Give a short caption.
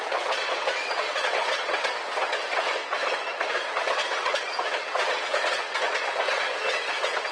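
Freight train of tank cars rolling past, its steel wheels clicking and rattling steadily over the rail joints.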